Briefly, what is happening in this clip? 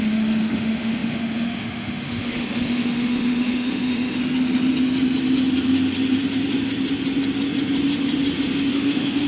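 Police turbine helicopter's engine and main rotor running on the ground and spooling up for takeoff: a high turbine whine and a lower rotor note both climb slowly in pitch while the sound grows louder.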